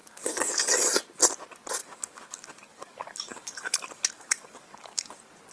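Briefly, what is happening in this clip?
Close-miked eating of saucy spicy fire-chicken instant noodles: steady wet chewing and lip-smacking clicks, broken by about half a dozen loud slurps as mouthfuls of noodles are sucked in.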